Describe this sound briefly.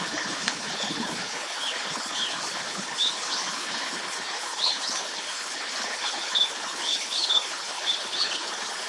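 Small birds chirping, many short high chirps scattered throughout, over a steady hiss of outdoor background noise.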